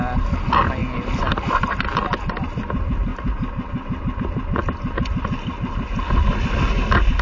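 Small boat engine running steadily with a fast, even chugging pulse.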